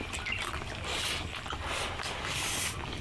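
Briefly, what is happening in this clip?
Scattered clicks and clatter of tableware during a meal, with birds calling in the background.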